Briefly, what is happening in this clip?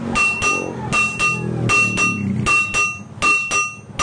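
Hand hammers forging a hot leaf-spring steel bolo blade on an anvil.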